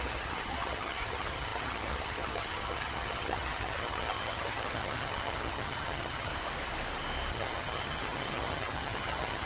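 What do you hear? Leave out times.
A steady, even hiss with no speech.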